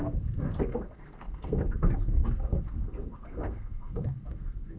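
Uneven low rumble of wind and water lapping against a small boat's hull, with scattered light knocks and clicks.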